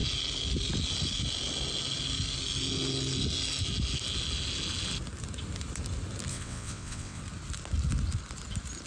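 Dry sticks knocking and scraping as they are laid over a small campfire, with a steady high-pitched background drone that cuts off suddenly about halfway. After that, a couple of single sharp pops from the burning wood.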